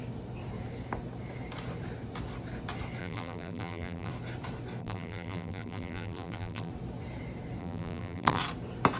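Chef's knife finely dicing jalapeño on a plastic cutting board: faint, soft taps and scrapes of the blade. Near the end come a few louder knocks and scrapes, which fit the diced pepper being pushed together with the knife.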